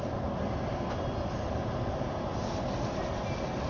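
Steady rumble and hum inside a Keihin-Tohoku Line commuter train car, even throughout.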